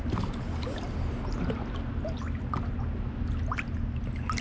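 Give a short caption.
Water lapping and trickling close to the microphone at the waterline, with small splashes and drips.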